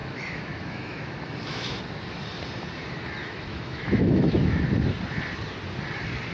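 Crows cawing now and then over a steady low background rush, with a louder low rumbling burst about four seconds in that lasts about a second.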